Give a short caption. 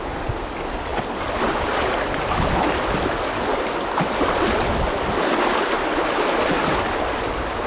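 River water rushing in a steady wash of noise.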